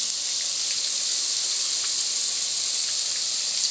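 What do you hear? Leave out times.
Garden hose spray nozzle running steadily, water splashing onto a metal gas grill and running off its lid and control panel in a continuous hiss.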